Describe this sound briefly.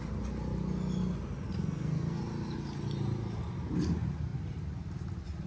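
Street traffic: a motor vehicle engine running nearby, a steady low drone, with faint scattered clicks above it.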